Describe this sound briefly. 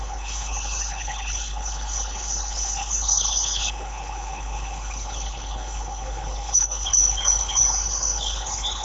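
Summer outdoor ambience of insects buzzing steadily, with songbirds chirping.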